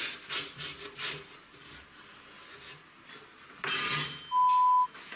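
A few short knocks and rubs, then a handsaw lands on the wooden workbench with a loud metallic clatter about three and a half seconds in. Just after it comes a short, steady high beep lasting about half a second.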